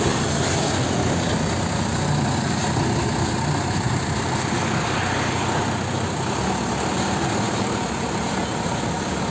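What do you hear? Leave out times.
JCB 3DX backhoe loader's diesel engine idling steadily.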